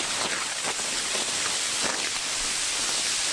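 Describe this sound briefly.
Consumer ground firework burning.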